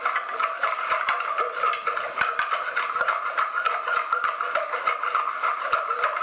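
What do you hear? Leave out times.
A played-back recording of dense, irregular clattering and rattling, the sound chosen to evoke cream being shaken in a closed tin can to churn butter by hand.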